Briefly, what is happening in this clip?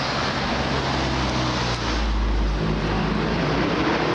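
Street traffic: a steady rush of passing vehicles.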